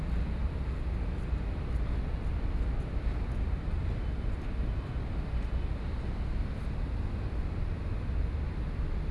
高雄國際航空站 (KHH), Taiwan - Environmental sounds
Environmental sounds, Airports near ambient sound
Kaohsiung City, Xiaogang District, 中山四路機車專用道, 14 May, ~09:00